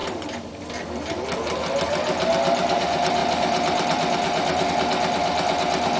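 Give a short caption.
Electric domestic sewing machine stitching a straight seam. It starts at a slower speed.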